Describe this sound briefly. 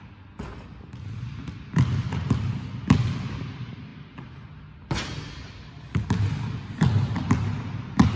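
Basketball dribbled on a hardwood gym floor: uneven runs of sharp bounces that echo through the large hall, with a few brief high sneaker squeaks as the player cuts and plants.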